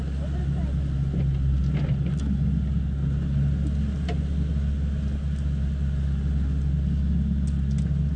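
Outboard motor of a 150 hp fishing boat running steadily at low revs, a constant low hum, with a few light knocks and clicks from tackle and boat fittings.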